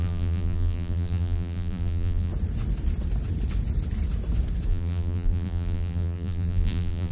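A steady low rumbling noise with faint crackling over it, one crackle standing out near the end.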